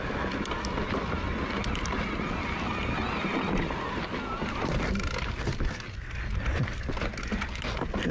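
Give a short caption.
2021 Cannondale Moterra Neo e-mountain bike climbing a rough dirt trail.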